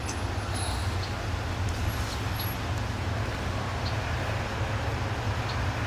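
Steady road traffic noise with a low rumble of passing vehicles.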